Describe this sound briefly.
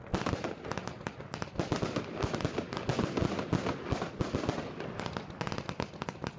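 107-shot single-ignition firework cake firing.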